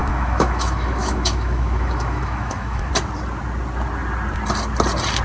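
A football slapping into hands as it is caught and tossed, three sharp slaps over a steady low rumble.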